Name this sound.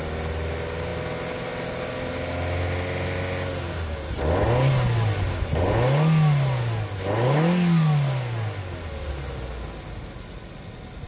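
car engine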